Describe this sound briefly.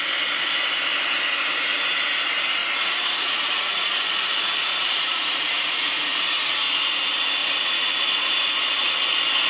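Countertop blender motor running steadily at high speed, whirring as it blends graphite in acetone to exfoliate it into graphene.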